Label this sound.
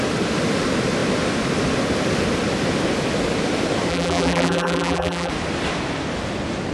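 ocean surf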